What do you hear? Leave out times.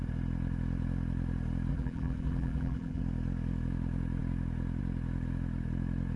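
Suzuki GSX-R1000R's inline-four engine running steadily.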